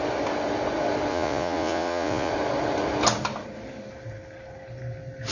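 Sanyo jet water pump running with a faint, soft, steady hum: it has lost its prime with air in it, so it runs without drawing water. About three seconds in, a click as it is unplugged, and the hum drops away. A plastic bag rustles near the end.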